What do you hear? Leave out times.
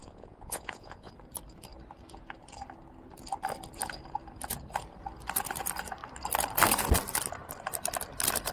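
Ride noise from a vehicle moving along a paved road: a steady rush of wind and tyre rumble that slowly eases.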